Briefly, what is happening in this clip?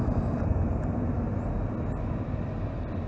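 An Alstom Citadis light-rail tram rolling away around a curve, its running noise fading steadily.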